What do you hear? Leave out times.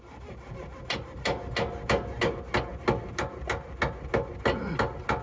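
Hammer striking the steel lower A-arm of a GMC motorhome's front suspension, driving it into line with the torsion bar end.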